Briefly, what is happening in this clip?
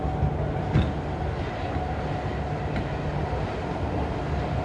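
MTR M-Train electric multiple unit running, heard from inside the carriage: a steady rumble of wheels on rail.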